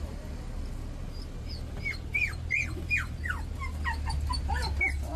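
Small pet dog whining in a quick run of short, high-pitched whimpers that drop in pitch, starting about two seconds in.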